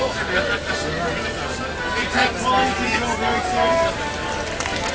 The Street, South Stoke, UK - Crowning the May Queen
This is the sound of the Kennet Morris Men and the children of South Stoke Primary School crowning the May Queen and officially declaring the beginning of the summer.